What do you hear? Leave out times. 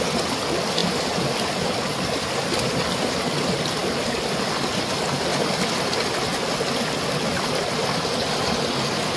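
Shallow river running over rocks, a steady rush of water.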